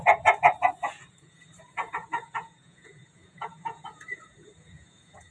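Chickens clucking: a quick run of short clucks at about eight a second, then shorter runs of clucks about one and a half and three and a half seconds in.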